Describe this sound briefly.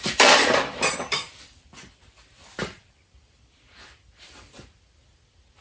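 Metal tools being handled and set down: a dull knock.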